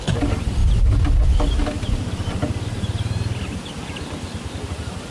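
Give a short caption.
Squirrel feeding at a wooden board.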